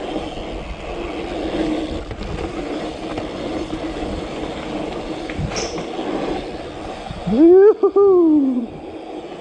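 BMX bike rolling along a city street: steady tyre and road hum. About seven and a half seconds in, a loud call with a clear pitch rises and then falls over about a second and a half, louder than anything else.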